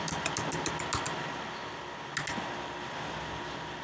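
Computer keyboard typing: a quick run of keystrokes for about two seconds, then a couple of separate key clicks about two seconds in and again near the end.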